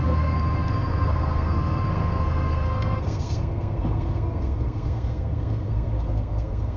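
Cruise boat's engines running with a steady low rumble. A steady whine over it cuts off about three seconds in, followed by a brief hiss.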